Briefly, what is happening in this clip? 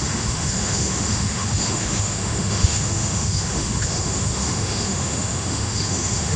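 Steady insect chorus: a continuous high buzz with short chirps repeating over it, above a low rumble.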